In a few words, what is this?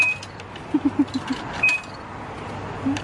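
pay machine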